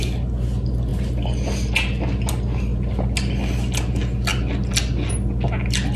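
Person eating: irregular small clicks and crackles of chewing and handling food, over a steady low hum.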